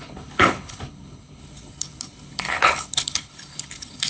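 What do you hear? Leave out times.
Paper or wrapping being torn open and crinkled by hand: a steady run of rustles, small rips and clicks.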